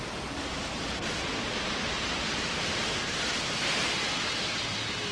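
Loud rush of breaking ocean surf, a dense roar of water that swells about three and a half seconds in.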